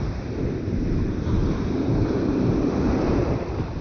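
Ocean surf breaking and washing up a sandy beach, with wind buffeting the microphone; a steady, loud rush with no distinct knocks.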